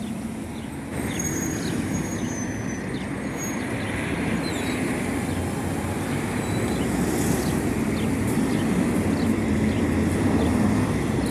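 Street traffic noise of yellow city buses running and pulling past a bus stop: a steady rumble that steps up slightly about a second in.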